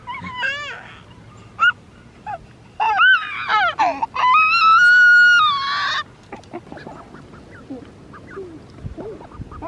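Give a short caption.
Mallard hens calling close by: a run of short calls and one longer drawn-out call.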